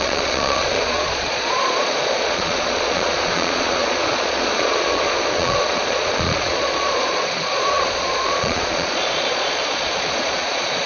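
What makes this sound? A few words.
background hiss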